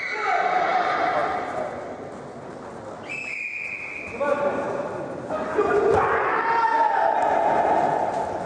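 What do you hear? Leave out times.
Loud shouts during a karate kumite bout, fighters' kiai and yells around the mat, about seven of them, each starting sharply and ringing on in a large hall. Thuds of strikes and feet on the mats come in between.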